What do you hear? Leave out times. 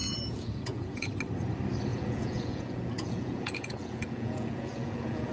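Short metallic clinks of a wrench working the hydraulic hose fittings on a breaker attachment, heard several times over a steady engine hum running in the background.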